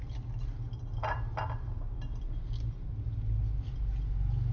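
Hands rubbing seasoning into raw chicken in a small metal bowl, with light clinks of the bowl and a couple of brighter clinks about a second in, over a steady low hum.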